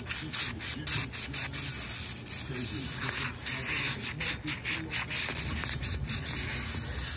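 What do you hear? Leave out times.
Sandpaper and a sanding sponge rubbed by hand over polished exhaust tips in quick back-and-forth strokes, scuffing off the polish before high-heat paint. A low steady hum runs underneath.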